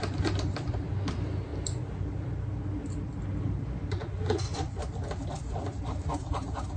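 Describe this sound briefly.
Small clicks and taps of tools and phone parts being handled on a workbench during a smartphone repair, in scattered clusters, over a steady low hum.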